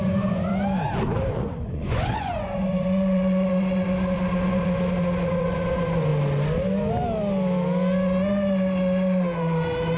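Five-inch FPV racing quadcopter's brushless motors and propellers whining, heard through its onboard camera, with wind rush. The whine changes pitch with the throttle: about half a second in it drops away briefly, then sweeps back up. Later it dips and climbs again before settling to a steady hover-level whine.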